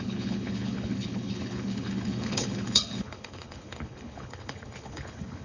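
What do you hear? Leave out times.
Kimchi stew bubbling at a boil in a stainless steel pot.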